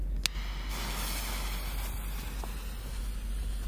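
Small cheap firework rocket going off: a sharp click about half a second in, then a hiss about a second in as it launches and climbs, fading away. No bang follows, as this kind of rocket has no bursting charge.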